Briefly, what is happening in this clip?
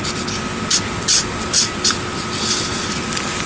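Marker nib stroking on cardstock as the puppy's ears are coloured and blended.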